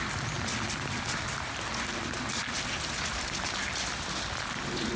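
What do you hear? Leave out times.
Light rain pattering: a steady hiss with many small scattered ticks.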